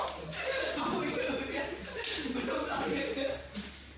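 A person's voice with a sharp click about two seconds in.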